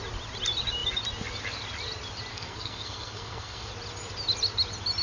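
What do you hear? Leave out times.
Small birds chirping and singing over a low steady rumble.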